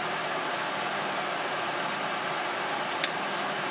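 A few small, sharp clicks as small parts are handled and fitted onto a printed circuit board, over a steady fan-like noise.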